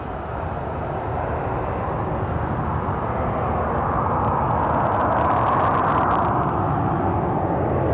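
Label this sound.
jet engine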